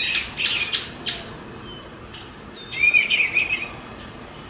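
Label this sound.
bluebird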